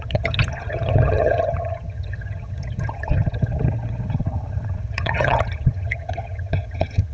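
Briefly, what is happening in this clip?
Swift river water rushing and bubbling around a submerged camera, with scattered sharp knocks.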